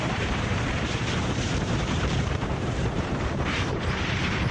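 Wind rushing over the microphone of a motorcycle ridden at speed, with the engine and road noise underneath. The rush swells briefly about three and a half seconds in and again near the end.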